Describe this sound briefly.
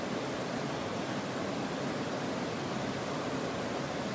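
Steady rush of fast-flowing river water below a dam, an even hiss-like roar with no breaks.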